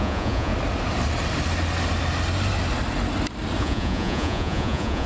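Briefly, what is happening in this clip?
Mercedes E63 AMG's V8 running at low revs, a steady deep rumble as the car rolls slowly past.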